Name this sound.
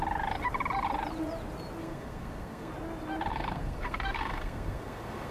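crane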